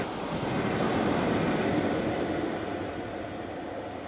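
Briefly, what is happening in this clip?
Class 47 diesel locomotive running light engine.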